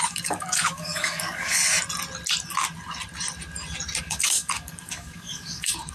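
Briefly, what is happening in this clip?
Close-up mouth sounds of someone drinking water from a glass: sips and swallows, wet lip smacks and scattered sharp mouth clicks, over a steady low hum.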